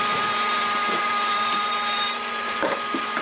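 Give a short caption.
An electric woodworking power tool running with a steady motor whine while cutting wood; the cutting noise comes and goes a few times, with scattered sharp knocks.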